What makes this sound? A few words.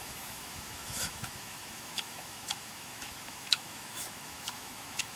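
eating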